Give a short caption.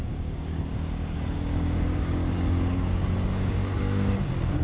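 Keeway Superlight 125 motorcycle's small V-twin engine pulling hard.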